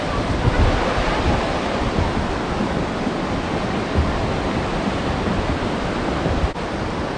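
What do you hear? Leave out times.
Steady rushing of a shallow, rocky mountain stream, mixed with wind rumbling on the microphone.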